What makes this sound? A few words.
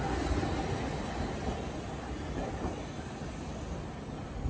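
tram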